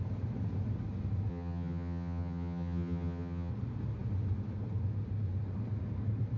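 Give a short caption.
Steady low rumble of a car's engine and tyres on a paved road, heard from inside the moving car.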